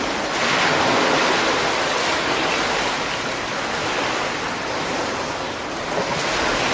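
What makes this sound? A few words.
rushing noise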